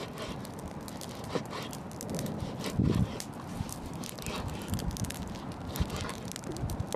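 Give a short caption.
A large knife cutting raw meat on a wooden board with light, scattered taps.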